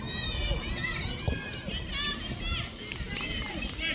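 High-pitched shouts and calls from players and spectators on a soccer field, overlapping throughout. A single sharp thump about one and a half seconds in, a ball being kicked.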